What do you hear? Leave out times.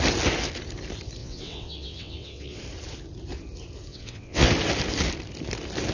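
Thin plastic rubbish bag crinkling and flapping as it is shaken open and stuffed with old clothes, in irregular bursts.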